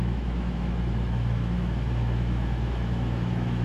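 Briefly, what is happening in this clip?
CrossCountry Class 221 Voyager's underfloor diesel engines running with a steady low hum. They grow steadily louder as the train moves in close alongside.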